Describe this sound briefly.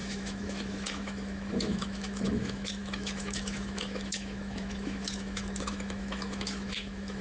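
Close-miked eating sounds of a person chewing braised fish and steamed bun.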